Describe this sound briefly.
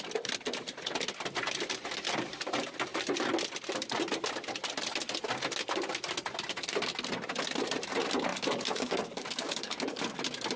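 Hailstones pelting a car's roof, windows and body, a dense, unbroken clatter of rapid impacts heard from inside the cabin.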